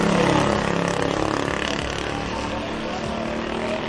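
A car engine running, with a steady stack of low engine tones.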